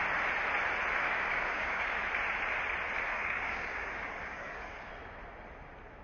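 Spectators applauding in an ice rink, the clapping fading away steadily over the last few seconds.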